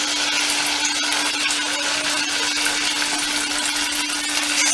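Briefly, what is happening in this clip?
Thavala vadai batter deep-frying in hot oil in a steel kadai.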